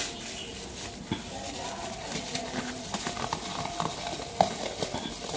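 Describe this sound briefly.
Ripe jackfruit bulbs being pulled by a plastic-gloved hand from the fruit's sticky fibres: faint, irregular small clicks and soft wet tearing.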